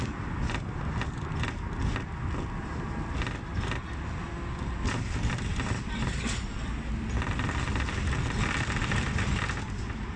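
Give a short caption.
Hong Kong double-decker tram heard from its upper deck as it runs along the tracks: a steady low rumble of motor and steel wheels on the rails that grows louder as it picks up speed.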